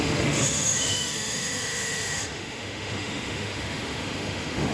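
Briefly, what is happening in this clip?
Pinliang MJ45B sliding table panel saw running steadily, its circular blade cutting board panels as they are pushed through on the sliding table. The tone and level shift abruptly several times.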